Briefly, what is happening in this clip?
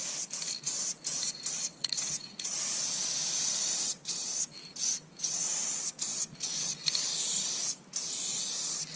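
Aerosol spray-paint can hissing in long bursts, broken by many brief stops as the nozzle is released and pressed again.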